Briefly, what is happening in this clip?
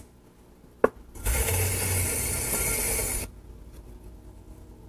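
Wooden tool scraping excess clay from the base of a pot on a turning potter's wheel, in three passes.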